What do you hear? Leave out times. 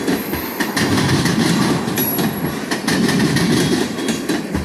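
CSX freight train of tank cars and centerbeam flatcars rolling steadily past: a continuous rumble of steel wheels on rail with rhythmic clickety-clack over the rail joints, and now and then a faint high wheel squeal.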